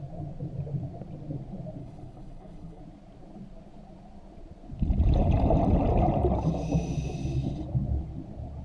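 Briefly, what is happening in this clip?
Scuba regulator exhaust heard underwater.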